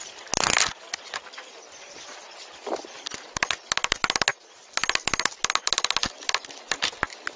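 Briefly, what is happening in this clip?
Metal parts of a van's front wheel hub and brake disc being handled and taken apart: scattered clinks, knocks and scrapes.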